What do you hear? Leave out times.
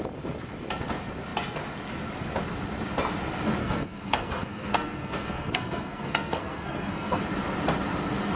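Railway passenger coaches rolling past close by, their wheels rumbling and clicking irregularly over the rail joints.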